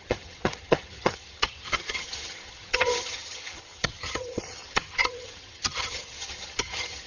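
Shovel blade chopping and prying into stony soil around a buried rock: a quick run of sharp strikes and scrapes, a few ringing briefly where metal hits stone.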